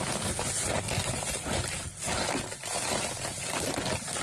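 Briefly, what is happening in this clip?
Plastic zipper storage bags and a disposable plastic glove crinkling and rustling continuously as handfuls of thinly sliced beef brisket are packed in, with a few brief pauses.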